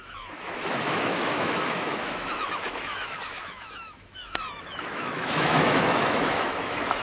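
Waves washing in and drawing back in two long swells, with short high chirps over the wash and a single sharp click about two thirds of the way through.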